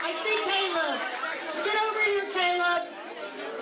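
Speech: a woman talking into a handheld microphone, with crowd chatter behind.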